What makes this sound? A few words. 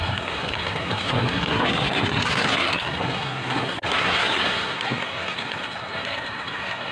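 rain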